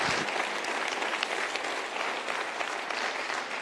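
Audience applauding: dense, steady clapping from a large crowd of seated people, dying away at the end.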